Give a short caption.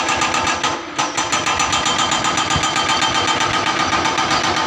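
Tracked excavator working, its engine running under load with a fast, even pounding rhythm.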